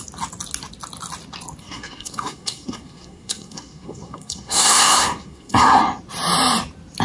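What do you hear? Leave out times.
Close-miked eating sounds: a person chewing and biting spicy braised ox feet and greens, with wet smacking and occasional crunches in irregular bursts.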